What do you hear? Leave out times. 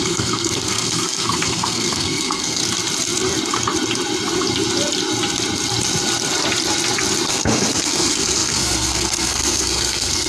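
Battered shrimp and fish pieces deep-frying in a disc fryer of hot oil: a steady sizzle full of fine crackles.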